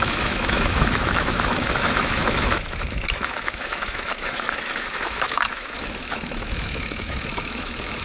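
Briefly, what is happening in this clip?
Full-suspension mountain bike (2021 Giant Reign Advanced Pro 29) ridden over rocky trail, heard from the bike's camera: tyres rolling on rock and dirt, with many sharp knocks and rattles as it hits bumps.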